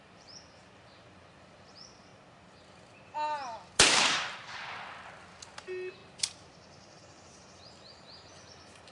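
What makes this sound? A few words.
shotgun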